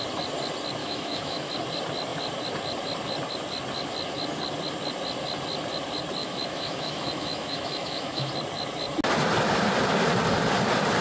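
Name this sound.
rushing water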